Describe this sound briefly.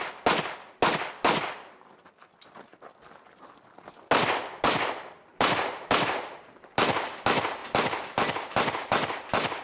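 Pistol-caliber carbine fired in quick strings of shots, with steel targets ringing after some hits.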